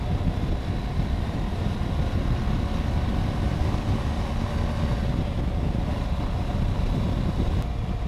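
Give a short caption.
BMW R1200 GS Adventure's boxer-twin engine running at road speed with wind noise on the microphone.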